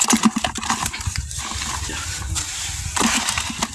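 Nylon cast net rustling and scraping as armored catfish (cari) are worked out of its mesh on wet sand, the fish flapping and clicking against the net. A dense jumble of irregular clicks, with louder clusters near the start and about three seconds in.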